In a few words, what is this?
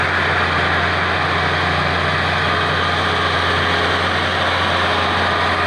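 bulldozer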